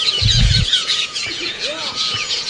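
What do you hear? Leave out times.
Small birds chirping and twittering faintly, with a few lower, arched calls from another bird.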